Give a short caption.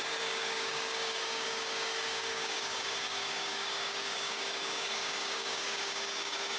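CNC router spindle running steadily as its bit carves lettering into a white-faced board, with dust extraction drawing through the hose at the spindle. The sound is an even hiss with a steady whining tone over it.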